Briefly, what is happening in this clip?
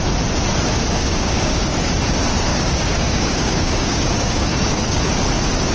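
Large waterfall pouring into a churning plunge pool.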